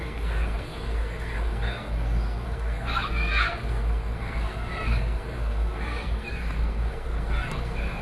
瀨南街16巷, Yancheng Dist., Kaohsiung City - In the square
In the square, Air conditioning and air conditioning noise, Child on the square
Binaural recordings, Sony PCM D100+ Soundman OKM II
Yancheng District, Kaohsiung City, Taiwan, 30 March 2018